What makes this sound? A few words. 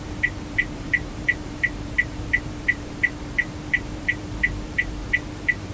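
turn signal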